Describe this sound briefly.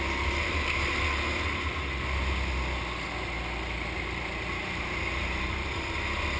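Go-kart engine running at racing speed, heard from a camera mounted on the kart, with a steady rush of air and track noise.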